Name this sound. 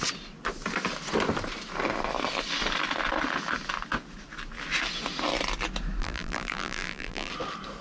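packaging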